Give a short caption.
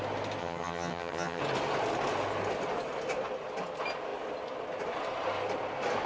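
Kubota 75-horsepower tractor's diesel engine running under way, heard from inside the cab, with scattered clicks and rattles.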